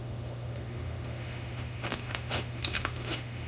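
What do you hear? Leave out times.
Stretchy purple slime squished and pressed flat by hand on a hard tabletop.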